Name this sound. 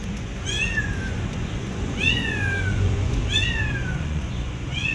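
kitten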